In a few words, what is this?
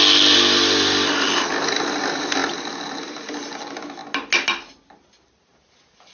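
drill press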